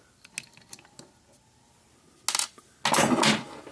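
Small steel parts and pliers clinking on the metal X-Y table as the key is worked out of the screw shaft. A few faint clicks come first, then a sharp metallic clatter about two and a half seconds in and a louder one about three seconds in.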